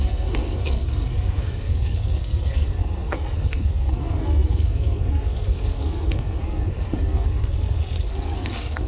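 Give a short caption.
Forest ambience: insects keep up a steady, high-pitched drone, with scattered short bird chirps and a constant low rumble underneath.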